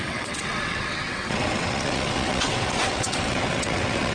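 Steady rumbling background noise that gets louder in two steps, with a few light clicks of cockpit switches being flicked.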